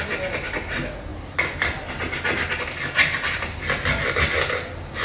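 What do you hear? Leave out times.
A small hand tool scraping and rubbing against a phone's glass in short repeated strokes, over a steady low hum.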